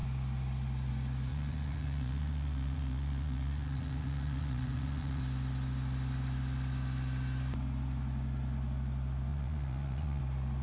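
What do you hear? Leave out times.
Kubota LX2610 compact tractor's three-cylinder diesel engine running steadily while the tractor works its front-loader grapple.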